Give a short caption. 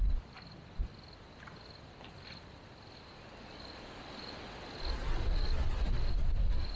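Gusts of wind buffeting the microphone in irregular low rumbling bursts. Under them an insect chirps in a steady, evenly pulsing high tone, with a few faint sharp clicks.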